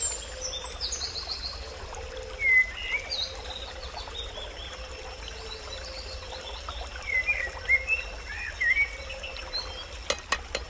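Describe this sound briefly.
Forest ambience: birds singing and calling at intervals over a steady hiss.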